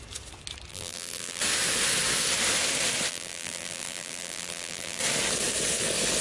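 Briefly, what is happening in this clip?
Camp cooking on a Jetboil gas stove. First comes a long run of clicks and clatter of utensils and cookware.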